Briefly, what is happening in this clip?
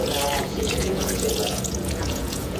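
A hand squeezing and swishing soaked rice in water in a stainless steel pot: irregular wet sloshing and small splashes.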